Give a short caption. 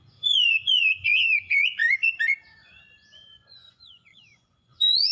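Oriental magpie-robin singing in repeated bouts of rapid, downward-sliding whistled notes.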